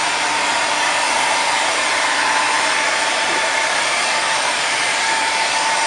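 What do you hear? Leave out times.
Small handheld hair dryer running steadily, a constant rush of blown air with a faint steady whine, drying a fresh coat of photo emulsion on a silkscreen.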